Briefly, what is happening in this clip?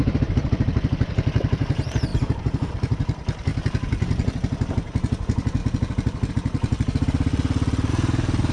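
Small ATV (quad bike) engine idling steadily.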